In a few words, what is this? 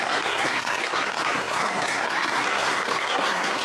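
audience applause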